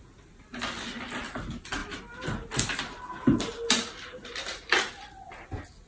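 A cat playing with its wand toy on wooden floorboards: irregular scuffles, taps and light clicking and rattling from about half a second in, dying away near the end.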